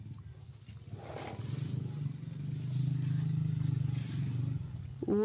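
A motor vehicle engine running as it passes, growing louder over a few seconds and then fading. Near the end a man gives a long, drawn-out exclamation, "waah".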